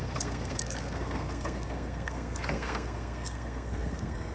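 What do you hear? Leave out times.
Ford 3000 tractor's three-cylinder engine idling steadily, a low even hum.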